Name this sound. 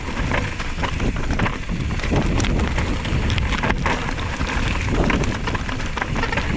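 mountain bike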